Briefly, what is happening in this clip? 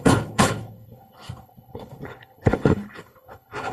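Ball-peen hammer striking a steel part.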